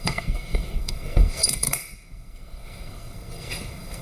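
Sharp metallic clicks and clacks from the recessed latch hardware of an aluminium-edged ATA flight case being handled: one click early, then a quick cluster a little under two seconds in with a brief metallic ring, over low handling rumble.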